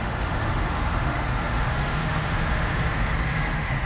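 Steady road and engine noise of a car driving at speed, heard from inside the cabin.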